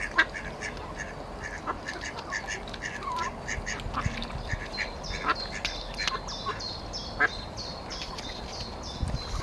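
Mallard ducklings peeping: many short, high-pitched calls in quick succession.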